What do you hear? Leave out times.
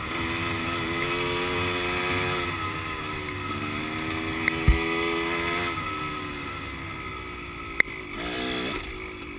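Dirt bike engine running while riding, its revs rising and falling again and again through throttle changes and gear shifts.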